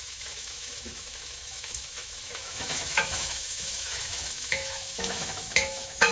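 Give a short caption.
Tofu, red onion and spices sizzling in oil in a pot as the spices toast.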